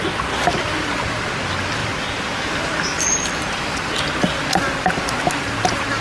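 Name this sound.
cleaver chopping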